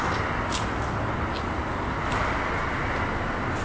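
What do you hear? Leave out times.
Steady low rumble of night-time outdoor ambience with distant traffic.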